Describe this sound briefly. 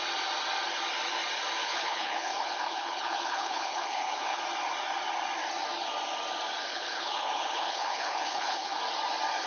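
Handheld hair dryer blowing steadily, drying freshly painted acrylic on a wooden cut-out.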